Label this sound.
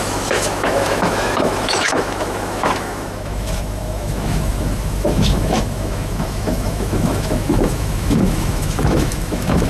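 footsteps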